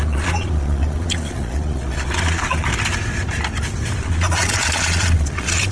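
Small plastic dipping-sauce cup being handled and its lid peeled open, with light clicks and crinkles and a louder spell of rustling about four and a half seconds in, over a steady low rumble in the car cabin.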